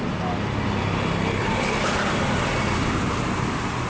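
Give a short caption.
Street traffic with a car passing close by.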